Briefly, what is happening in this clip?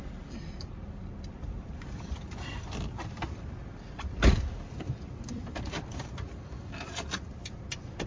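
Chevy 1500 pickup idling, heard as a steady low rumble inside the cab, while the windshield wipers sweep intermittently.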